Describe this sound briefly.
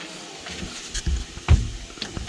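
Heavy boat batteries being shifted and pushed into their compartment: a few knocks and scrapes of the battery cases.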